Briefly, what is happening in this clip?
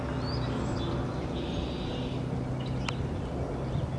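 Low, distant rumble of a Boeing 777-200 airliner passing high overhead at cruising altitude, slowly fading, with small birds chirping now and then.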